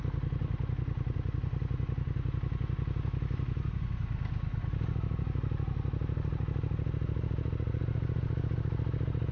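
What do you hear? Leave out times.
Triumph Speed Twin 1200's 1200 cc parallel-twin engine running at low, changing throttle over rough dirt, its note dropping and picking up again several times.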